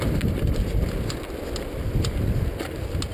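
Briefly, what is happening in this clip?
Mountain bike riding down a rough dirt trail: wind buffets the camera microphone as a heavy rumble, with a scatter of sharp clicks and rattles from the bike jolting over roots and stones.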